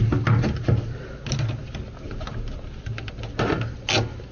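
Pliers working the spring hose clamps off rubber condensate drain hoses: sharp metal clicks and snaps with handling noise, a cluster in the first second and two more a little before the end.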